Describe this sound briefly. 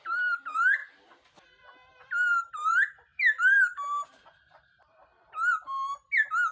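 Black-throated laughingthrush singing.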